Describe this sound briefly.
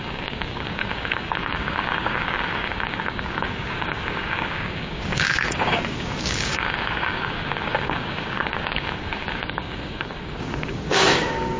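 Egg frying in vegetable oil in a stainless-steel pan.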